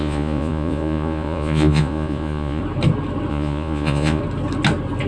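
Steady low drone of a fishing boat's machinery during brailing, with several sharp knocks along the way.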